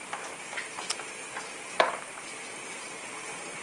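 Skateboard on a concrete floor: a few light clicks and one sharp clack about two seconds in, over a steady low hiss.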